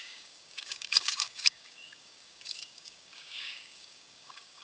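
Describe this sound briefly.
Close handling sounds as a small fish is held in the hands: scattered rustles, clicks and light wet sounds.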